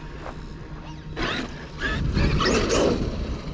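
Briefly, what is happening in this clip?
Traxxas X-Maxx electric RC monster truck driving on grass: its motor and drivetrain whine rises and falls in pitch as it speeds up, slows and turns, with mechanical rattle from the running gear.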